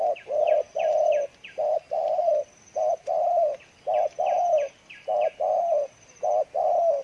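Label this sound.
dove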